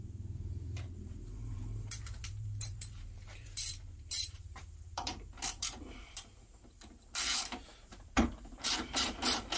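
Socket ratchet wrench clicking in short runs as bolts on a push-mower deck are backed off, ending in a steady run of about four clicks a second.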